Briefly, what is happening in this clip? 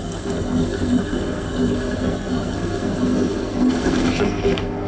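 Restored 8-inch bench drill press running with a steady motor hum while its bit cuts into a metal strip.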